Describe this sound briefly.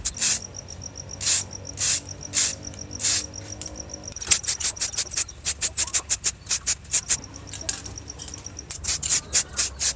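Hand sanding or scrubbing of metal saw parts: runs of many short rubbing strokes, sometimes quick, sometimes slower.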